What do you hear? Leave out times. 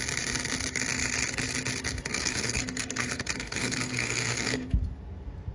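Flux-core wire-feed welder arcing as it lays beads on the steel branch chute of a chipper shredder.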